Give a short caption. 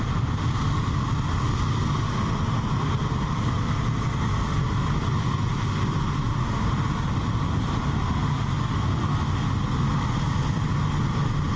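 Steady drone of a propeller aircraft's engine heard inside the cabin, mixed with wind rushing past the open jump door.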